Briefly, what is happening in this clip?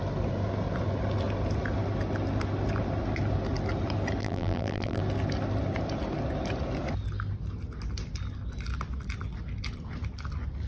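Siberian husky chewing a dental chew stick: irregular crunching and gnawing clicks over a low steady hum.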